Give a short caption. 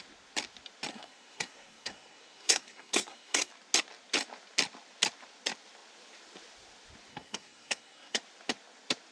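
Short-handled hoe chopping into hard clay soil.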